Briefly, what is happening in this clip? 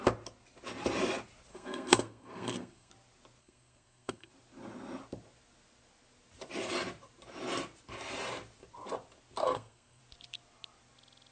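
Irregular scraping and rubbing sounds with a few sharp clicks, as a small homemade metal air engine is handled and moved about by hand on a wooden table.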